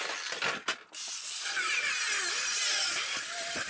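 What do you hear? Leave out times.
Angle grinder cutting through a steel car fender.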